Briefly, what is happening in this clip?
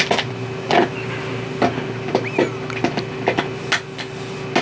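A husky gnawing on the neck and cap of a plastic soda bottle: irregular runs of clicking, crackling plastic, with short pauses, over a faint steady hum.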